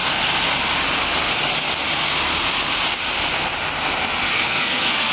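Road traffic on a wet street: a steady hiss of car tyres on wet asphalt, with a low engine hum underneath.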